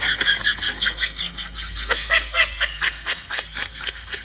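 High-pitched laughter, a fast run of short cackles several times a second.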